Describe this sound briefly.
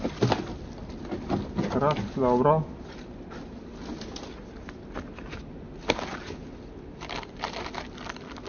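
Dry branches and brush cracking and rustling as they are pulled by hand off a brush pile, in scattered faint snaps and crunches.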